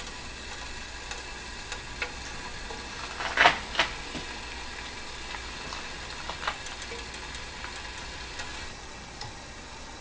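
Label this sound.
spaghetti box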